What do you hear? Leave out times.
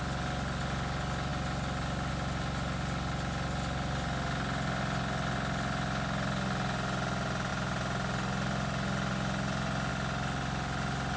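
Small engine running steadily under load, driving a rice-milling machine that is milling paddy, with the mill's mechanical hum and rattle over the engine note.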